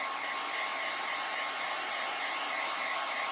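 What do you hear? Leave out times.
Handheld hair dryer running steadily: a rush of blown air with a thin, steady whine over it, drying the chalk-paste ink on a flour sack towel.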